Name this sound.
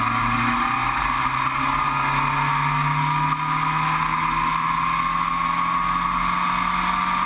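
race car engine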